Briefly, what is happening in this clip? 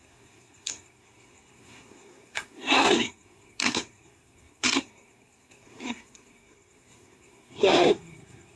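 LEGO plastic bricks being handled and pulled apart: a few sharp clicks and several short scraping rasps of plastic against plastic.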